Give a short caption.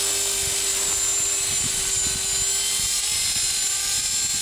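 Align T-Rex 450 Pro electric RC helicopter flying, its rotor and motor whine steady with the pitch wavering slightly. Gusty wind buffets the microphone underneath.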